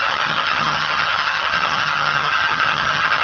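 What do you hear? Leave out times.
Steam-locomotive running sound from a Zimo MS450R sound decoder, played through a 28 mm round speaker inside a Hornby OO-gauge LNER A3 Pacific model.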